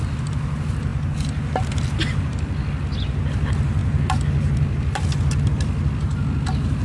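Small fire of dry leaves and twigs crackling, with sharp irregular snaps about once a second, over a steady low rumble.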